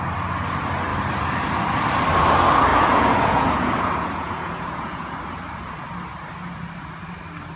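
A vehicle passing by: a rushing noise that swells to its loudest about two to three seconds in and then fades away, over a steady low hum.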